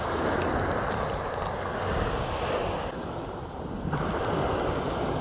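Fish fillets sizzling as they are laid into a hot grill pan of butter and oil: a steady hiss that turns briefly duller about three seconds in.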